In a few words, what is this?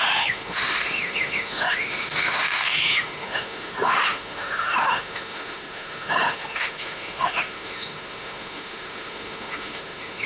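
animal calls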